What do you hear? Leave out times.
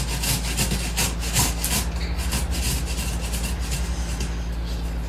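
Onion grated by hand on the fine holes of a metal box grater.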